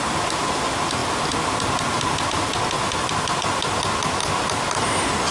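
Rifle scope's elevation turret being turned by hand: about twenty faint clicks, slow at first and then quickening to about five a second. This is the elevation being adjusted while sighting in, to correct shots that are landing low.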